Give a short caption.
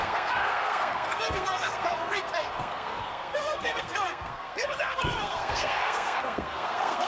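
Plastic wrestling action figures slammed down onto a toy wrestling ring's mat, giving several separate thuds, with a boy's voice going on in between.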